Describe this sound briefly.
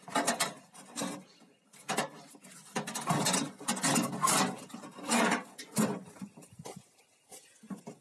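Sheet-metal housing of an old chicken-house lamp being handled: a run of scrapes and clanks as its hinged metal lid is moved and shut.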